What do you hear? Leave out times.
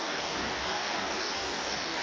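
Mountain stream rushing, a steady, even sound of running water without a break.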